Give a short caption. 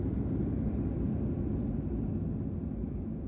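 Boeing 737-800 cabin noise on the landing rollout: a loud, steady low roar of the CFM56-7B engines and the wheels on the runway.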